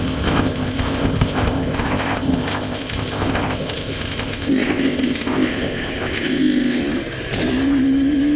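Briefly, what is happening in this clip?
GR8 300 2T's 300 cc two-stroke enduro engine running under way on a dirt trail, its revs rising and falling with the throttle.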